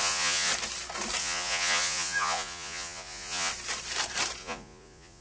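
Crumpled newspaper wiping across a window pane sprayed with glass cleaner: a rapid, scratchy rubbing of paper on glass that stops about four seconds in.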